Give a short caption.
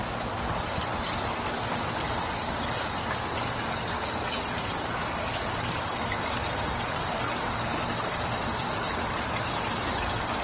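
Steady rush of running water from a backyard water feature.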